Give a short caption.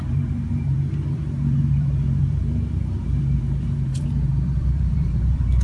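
A motor engine running with a low, steady hum.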